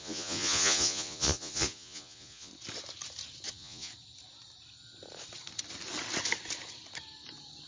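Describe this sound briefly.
Dry grass and palm fronds of a hunting blind rustling and crackling as they are pushed aside.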